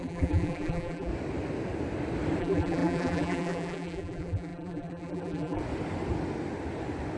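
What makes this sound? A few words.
ocean waves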